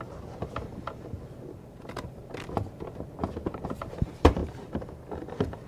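Plastic clicks and knocks from the housing of a Hoover REACT vacuum's power head as its parts are pressed and worked back into place, with one louder knock about four and a half seconds in.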